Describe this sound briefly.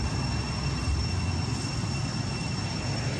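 Steady, loud rumbling noise that wavers in the low end, with a constant high-pitched whine over it.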